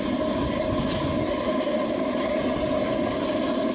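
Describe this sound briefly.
Waste-oil burner on a homemade barrel furnace, fired on propane for now, with the flame giving a steady, even rushing noise that neither rises nor falls.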